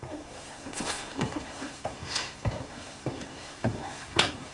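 Camera handling noise: a run of irregular knocks, thumps and rustles as the camera is picked up and moved about, with one sharper bang near the end.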